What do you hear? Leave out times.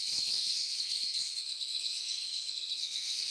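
A colony of finches and Java sparrows chirping and calling all at once in an aviary: a dense, continuous high chatter.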